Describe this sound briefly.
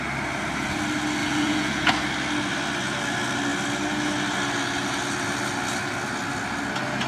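Cat 312CL hydraulic excavator working: its diesel engine runs steadily, its tone dipping and recovering a few times as the boom and bucket are worked. A handful of short, sharp knocks come through.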